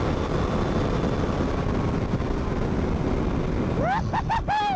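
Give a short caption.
Wind rushing over a helmet-mounted microphone, together with a Suzuki DR-Z400SM's single-cylinder engine running at road speed.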